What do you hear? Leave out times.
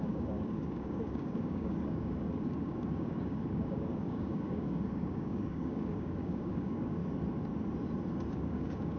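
Boeing 737-800 engine (CFM56-7B) at ground idle, heard inside the cabin next to the engine: a steady, loud rumble with a faint steady whine over it.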